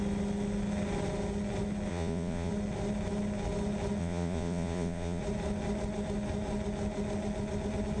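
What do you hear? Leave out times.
DJI Phantom quadcopter's motors and propellers running in flight, picked up by the camera mounted on it: a loud, steady hum holding one pitch with several higher tones over it and a rough low rumble beneath.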